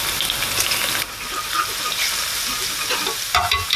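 Freshly pressed garlic sizzling and crackling in medium-hot olive oil in a small frying pan with the heat off. The sizzle drops quieter about a second in, and a few sharp clicks come near the end.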